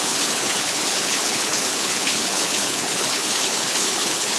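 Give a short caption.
Heavy rain pouring onto wet asphalt and puddles, a steady even hiss of drops.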